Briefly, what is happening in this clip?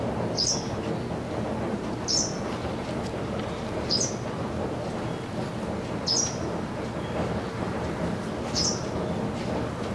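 Japanese wagtail calling.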